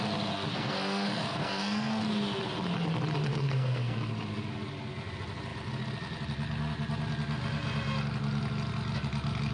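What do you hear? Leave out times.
Drag race car's engine revving in the staging lanes.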